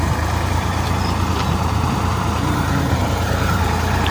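Farm tractor's diesel engine running steadily with a low hum while it pulls a three-body ridger through tilled soil, forming raised beds for onion planting.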